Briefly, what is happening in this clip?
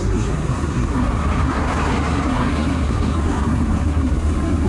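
Outdoor background noise.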